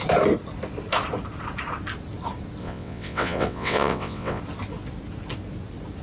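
Scattered light clicks and rustles of hands handling a small object, coming at uneven intervals.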